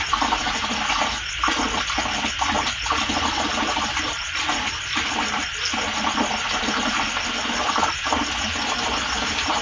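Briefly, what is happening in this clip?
Night insects, crickets among them, chirping steadily over a high hiss, with scattered faint clicks.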